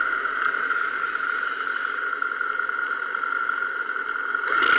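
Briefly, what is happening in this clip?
Motorcycle engine running on the road.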